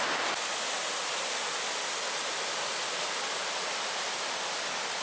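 Steady rush of water from river rapids and a waterfall, an even hiss with no separate splashes. About half a second in it drops suddenly to a lower, duller level and then holds steady.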